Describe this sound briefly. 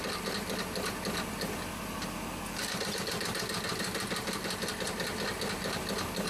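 Home-built Stirling engine with a four-bar link drive running with a fast, rough rhythmic clatter from its drive, a sign that the unbalanced drive needs a balancing system.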